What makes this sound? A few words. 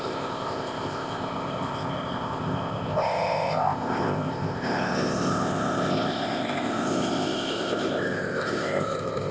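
truck horn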